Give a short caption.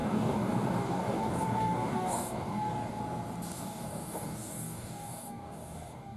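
NJ Transit Arrow III electric multiple-unit train passing close by, sounding its horn.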